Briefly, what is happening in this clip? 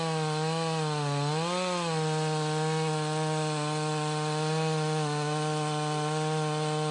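Chainsaw running at high revs as it cuts into a teak trunk, its note dipping briefly under load a few times.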